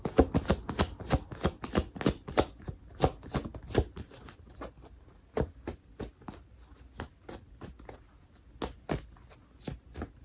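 A tarot deck being shuffled by hand: a quick run of papery card snaps and taps, dense for the first half, then sparser with scattered taps and a short flurry near the end.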